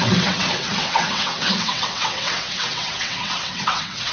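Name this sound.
sewer pipe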